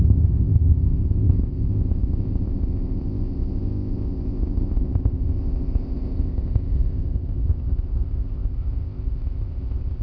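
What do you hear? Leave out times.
Motorcycle engine running as the bike rides off.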